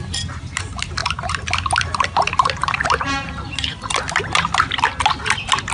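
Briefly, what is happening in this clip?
Metal spoon beating raw eggs in a ceramic bowl, clinking rhythmically against the rim with a wet slosh.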